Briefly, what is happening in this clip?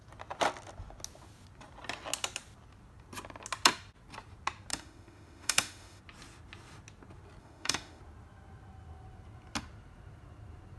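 Clear plastic blister packaging and a small plastic action figure being handled: a scatter of sharp plastic clicks and taps.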